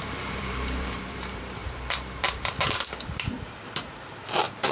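Clear adhesive plastic document pouch being peeled off a taped cardboard shipping box, crinkling and crackling in short bursts about two seconds in and again near the end.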